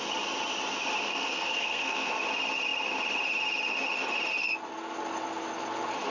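Metal lathe taking a cut on a turned metal part, with a steady high-pitched whine from the cut that grows slightly louder and then cuts off suddenly about four and a half seconds in, leaving a fainter steady machine sound.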